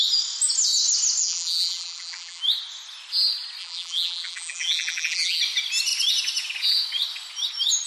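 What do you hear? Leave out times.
Several birds singing and calling over one another.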